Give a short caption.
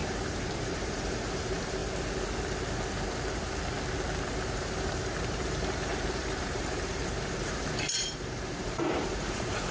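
Chicken simmering in thick chili-coconut gravy in a stainless-steel wok, a steady sizzling hiss, while it is stirred.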